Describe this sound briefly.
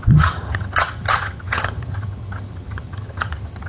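Plastic Rubik's cube being turned by hand: irregular clicking and clacking as its layers snap round, in quick runs with short pauses between them.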